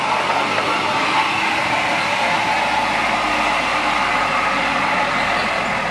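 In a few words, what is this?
truck engine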